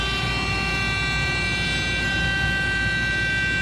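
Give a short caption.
CNC router running, its spindle giving a steady high whine of several pitches over a dense rushing machine noise.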